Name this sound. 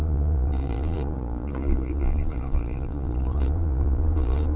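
car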